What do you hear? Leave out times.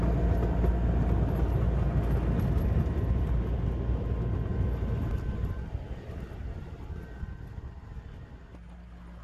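LS MT235 compact tractor engine running while it pushes snow with a wide plow blade, with a steady whine over it in the first part.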